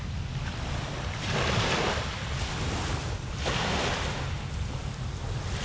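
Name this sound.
waves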